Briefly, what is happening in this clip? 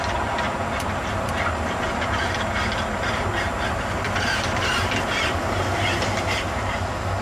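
Radio-controlled EZGO golf cart driving and turning across a grass lawn: a steady low running hum.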